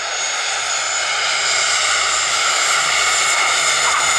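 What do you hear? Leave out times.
De Havilland Canada DHC-6-300 Twin Otter floatplane's two PT6A turboprop engines growing steadily louder on approach, with a high turbine whine that slides slightly downward.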